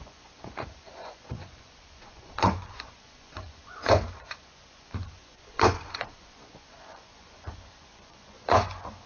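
Hammer blows on the board wall of a small wooden shanty: four loud, sharp strikes spaced one and a half to three seconds apart, with lighter knocks between them.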